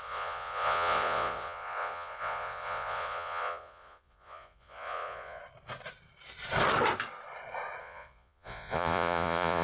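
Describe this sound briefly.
Standing matchsticks flaring with a steady hiss as they catch one after another.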